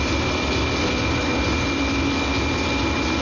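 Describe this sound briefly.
Automatic case erector and carton sealing machine running.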